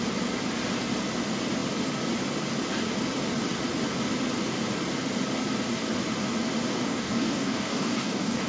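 Steady mechanical hum and hiss of workshop background noise, even in level with no distinct events.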